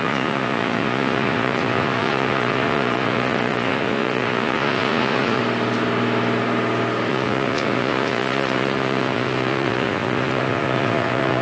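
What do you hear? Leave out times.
Steady mechanical drone, an engine-like hum made of several steady tones.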